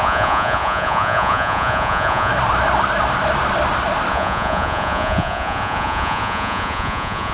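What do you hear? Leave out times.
Several fire engine sirens on an emergency run, fast yelping sirens overlapping one another.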